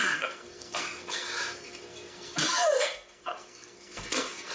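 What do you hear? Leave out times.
A man gagging, coughing and sputtering through a mouthful of foaming baking soda and vinegar, in several separate outbursts. One of them is a short bark-like yelp.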